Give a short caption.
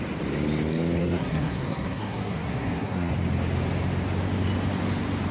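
Motor vehicle engine running nearby.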